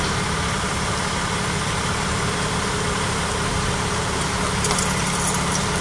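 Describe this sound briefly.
Steady low rumble of a running vehicle engine, with a faint even hiss above it.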